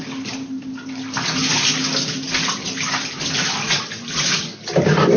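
Water sloshing and splashing in a bathtub as a small child moves and plays in it, in irregular surges with short quieter gaps.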